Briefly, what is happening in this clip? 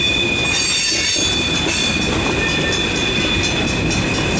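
Freight train cars, boxcars and covered hoppers, rolling past at close range: a steady loud rumble and clatter of steel wheels on rail.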